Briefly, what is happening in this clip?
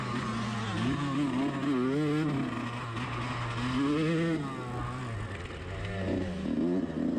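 A 125-class motocross bike's engine racing at high revs, its pitch climbing and dropping over and over as the rider accelerates and rolls off around the track.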